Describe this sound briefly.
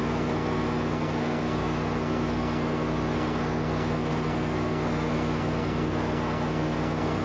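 Frick circular sawmill running at a steady, even speed, its big blade spinning free between cuts.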